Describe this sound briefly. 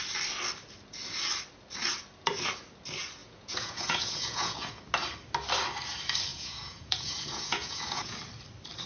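Sesame seeds being stirred and scraped around a nonstick frying pan with a plastic spoon as they toast, in many short strokes with the dry seeds rattling against the pan.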